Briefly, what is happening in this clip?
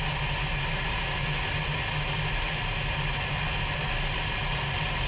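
Steady, unchanging engine and airflow noise inside a fighter jet's cockpit in flight.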